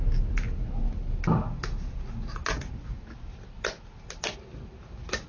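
Small laser-cut wooden pieces snapping out of a thin plywood sheet as they are pressed and pried free: about seven sharp, irregular clicks over faint handling, the loudest about two and a half seconds in.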